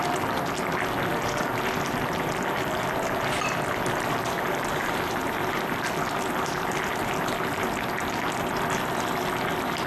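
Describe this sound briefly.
Galbijjim, Korean braised short ribs, simmering in its sauce in a pot: steady bubbling with many small scattered pops.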